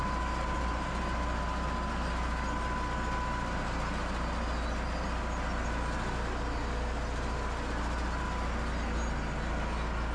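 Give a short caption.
UTB Universal 650 tractor's four-cylinder diesel running steadily, a deep drone with a thin high whine over it that drops out now and then.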